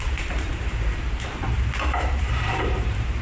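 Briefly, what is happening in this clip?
Sandwich frying on a low flame in a nonstick pan, a steady soft sizzle.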